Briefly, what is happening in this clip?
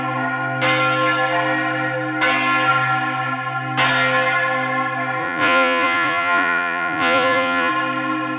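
Taylor-cast church bells swung full circle in their frame, sounding loud and close.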